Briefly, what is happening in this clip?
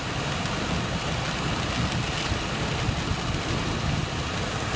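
Inside a moving car in a hailstorm: the steady low rumble of the car and its tyres on the wet, hail-strewn road, under a hiss of heavy rain on the roof and windscreen, with a couple of sharp ticks.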